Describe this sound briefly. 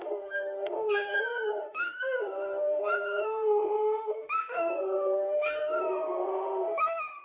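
Bernese Mountain Dog howling in a long, wavering, yodel-like run of calls that glide up and down with barely a break.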